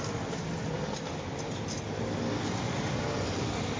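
Road traffic driving past close by: a motor scooter and a car, then a heavy tipper lorry, with engines running and tyres on the road. It grows a little louder in the second half as the lorry comes by.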